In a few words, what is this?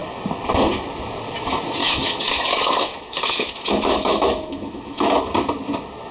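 saucepan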